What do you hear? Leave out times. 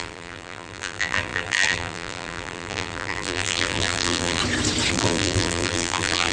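Metal cookware and utensils clinking and knocking in a home kitchen.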